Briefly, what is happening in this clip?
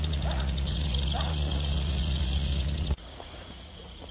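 Field sprinklers (AJ-TS6001) spraying irrigation water: a steady hiss with a fast, even ticking, over a low steady hum.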